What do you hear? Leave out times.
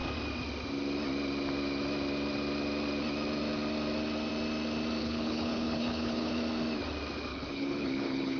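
Motorcycle engine under way, its pitch rising with the throttle and dropping sharply at several gear changes and roll-offs.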